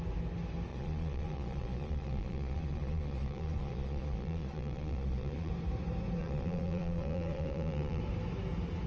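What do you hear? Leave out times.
Steady cabin rumble of a jet airliner taxiing on the ground, with a faint whine that wavers slightly in pitch.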